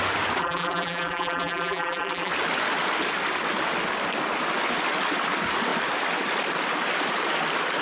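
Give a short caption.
Small mountain stream running: a steady, even rush of flowing water.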